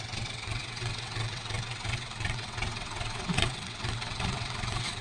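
Sonalika DI 750 III tractor's diesel engine running hard under load as it pulls against a braked Swaraj 744 XT chained behind it. The engine gives a steady, low, pulsing throb.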